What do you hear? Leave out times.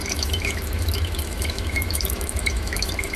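Thin streams of water from a homemade Kelvin water dropper falling and dripping into open tin cans: a continual, irregular patter of small drips with a few louder ticks.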